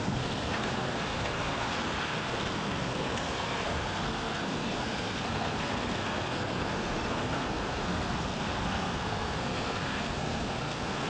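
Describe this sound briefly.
Tsunami floodwater rushing and churning past in a steady, loud rush.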